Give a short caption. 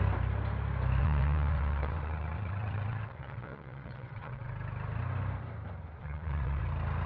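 Kubota compact tractor's diesel engine running as it pulls a disc harrow through loose soil.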